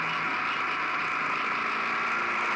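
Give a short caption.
Motorcycle riding at road speed, its engine running under steady wind and road noise on a camera mounted low on the bike.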